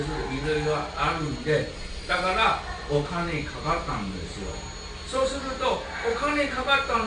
Ln., Gangshan Rd., Beitou Dist., Taipei City - Japanese conversation
On the phone in the room, and use of Japanese conversation, Binaural recordings, Sony PCM D50 + Soundman OKM II
Taipei City, Taiwan, 28 November 2012, ~14:00